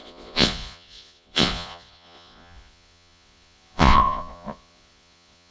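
A Beretta shotgun fired once about four seconds in: a sudden, very loud blast with a short ringing tone after it. Two lighter sharp knocks come before it, in the first two seconds.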